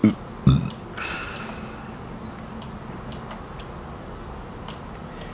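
Two brief low vocal murmurs come near the start, followed by sparse, irregular clicks of a computer mouse and keyboard over quiet room tone.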